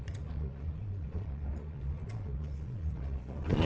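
A few faint clicks of plastic mount parts being handled and fitted together, over a steady low hum; a short hissing rush near the end.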